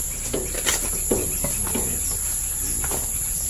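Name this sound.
coconut shells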